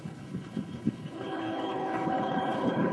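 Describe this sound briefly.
Wind buffeting the microphone.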